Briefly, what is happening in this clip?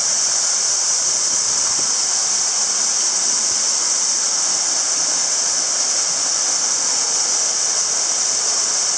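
Waterfall plunging into a rock pool: a steady rushing hiss of falling water.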